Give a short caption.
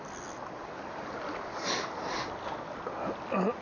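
Steady wash of the sea and wind at a breakwater.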